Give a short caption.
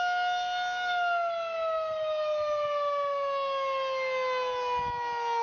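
Federal Signal 2001-SRN rotating outdoor warning siren sounding its attack signal: a loud wailing tone that rises quickly, holds briefly.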